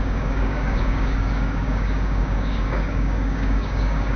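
Hot oil bubbling and sizzling steadily as batter-coated green gram balls deep-fry in a pan, over a steady low hum, with a few faint clicks.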